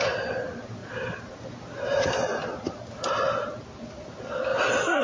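A person breathing and making soft, breathy vocal sounds close to the microphone, in about five short spells; the loudest, near the end, falls in pitch.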